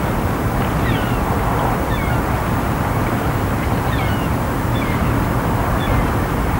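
Gulls calling: about eight short, thin cries, each a quick downward glide, scattered over several seconds above a steady low rumble.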